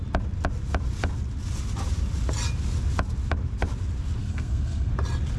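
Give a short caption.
Steel meat cleaver chopping cooked meat and offal on a thick round wooden chopping block.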